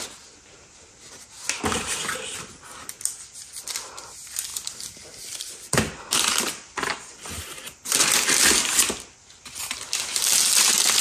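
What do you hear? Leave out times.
Paper and cardboard packaging being handled: sheets of paper and white wrap rustling and crinkling, with small knocks of cardboard, in irregular spells broken by short pauses.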